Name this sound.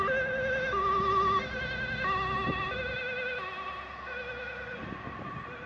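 ambulance siren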